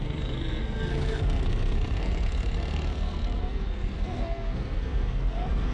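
Road traffic: a steady low rumble of vehicles running on the street.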